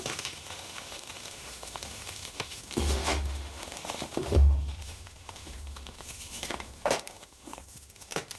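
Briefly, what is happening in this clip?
Blocks of gym chalk crushed and crumbled by hand in a bamboo bowl: a continuous crisp crunching and crackling as the blocks break apart.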